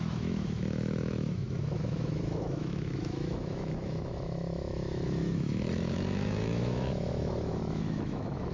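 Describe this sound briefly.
Pit bike's 125 cc four-stroke single-cylinder engine heard on board, revving up and dropping back again and again as the rider opens and closes the throttle through a run of corners.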